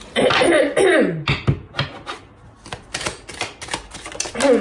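A deck of tarot cards being shuffled by hand, giving a run of sharp snapping clicks. There is a short wordless vocal sound about half a second in and another near the end.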